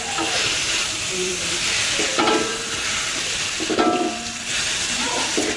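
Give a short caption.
Chili sambal with mackerel and lemon basil sizzling in a wok while a slotted spatula stirs and scrapes it around the pan.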